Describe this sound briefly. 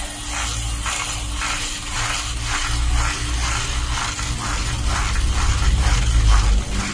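A spoon beating coffee and sugar in a cup to whip it to a froth.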